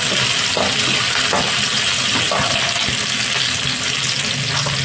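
Chopped onion and capsicum sizzling in a little oil in a kadhai, while a steel spatula stirs them, scraping and tapping against the pan several times.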